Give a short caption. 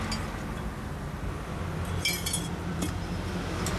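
Serving utensils clinking against a glass jar, metal pots and a ceramic bowl as dessert is spooned out: a handful of sharp, scattered clinks over a steady low rumble of traffic.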